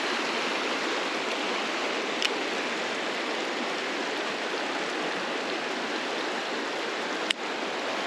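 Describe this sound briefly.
Mountain stream water rushing steadily.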